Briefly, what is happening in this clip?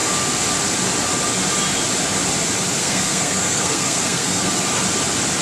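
Blower of a cooling blower table running steadily, a constant rushing of air with a faint steady whine, cooling the mould of a manual cast-on-strap (COS) machine for lead-acid batteries.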